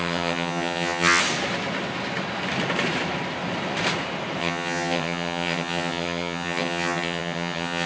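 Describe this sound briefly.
Cabin noise of a Leyland National Mark 1 single-deck bus on the move: its diesel engine runs steadily.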